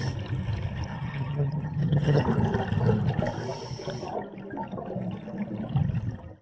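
Scuba regulator exhaust bubbles heard underwater, a rough bubbling gurgle from divers exhaling, swelling about two seconds in and cutting off suddenly near the end.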